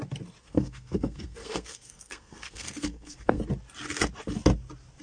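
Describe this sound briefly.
Small kitchen knife cutting a hole into a green banana leaf midrib.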